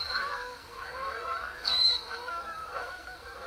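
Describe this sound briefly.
A flock of geese honking in flight, many calls overlapping.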